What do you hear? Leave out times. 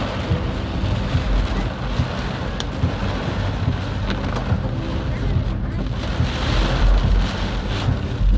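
Heavy rain drumming steadily on a car's roof and windshield, heard from inside the moving car, over the low rumble of the car on the flooded road.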